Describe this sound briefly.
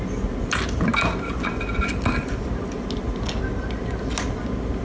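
Sharp clicks and light clinks of small plastic and metal power connectors and wires being handled and plugged together on a micro quadcopter, a few separate clicks, some with a brief ringing edge.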